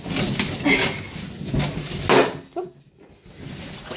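Plastic wrap stretched across a doorway rustling and crinkling as it is pushed from behind, with one loud sharp crack a little past two seconds in, after which it goes nearly silent for about a second.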